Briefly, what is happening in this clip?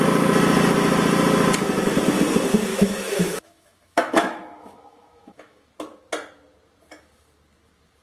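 Electric-motor-driven piston air compressor with a finned twin-cylinder pump.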